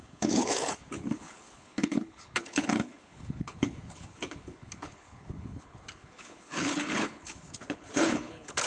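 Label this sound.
snow shovel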